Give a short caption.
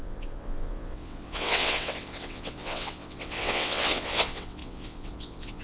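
Tissue paper crinkling and rustling in irregular bursts as a perfume bottle is unwrapped from its gift box.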